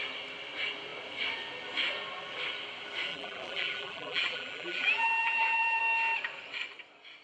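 Sound of an O-scale model steam tank locomotive: steady exhaust chuffs, a little under two a second, with a steam whistle held for about a second and a half around the middle. The chuffing fades away near the end.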